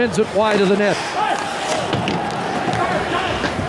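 A faint voice talking for about the first second, then low background noise with a few faint knocks.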